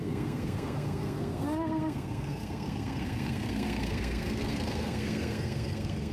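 Steady street traffic noise, with a short pitched sound about one and a half seconds in.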